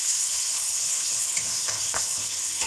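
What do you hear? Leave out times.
Diced chicken sizzling in hot oil in a nonstick frying pan, stirred with a wooden spatula that scrapes and clicks against the pan now and then over a steady hiss.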